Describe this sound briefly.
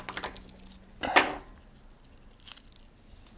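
A knife cutting into a dried beaver castor sac (castoreum gland): a sharp crack as the blade goes in.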